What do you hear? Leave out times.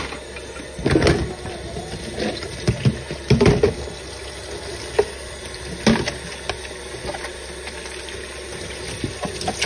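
Kitchen tap running into a stainless steel sink during hand dishwashing, with irregular knocks and clatters of plastic containers and dishes being handled and water splashing.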